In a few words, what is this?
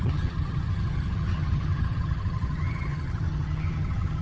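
bus engine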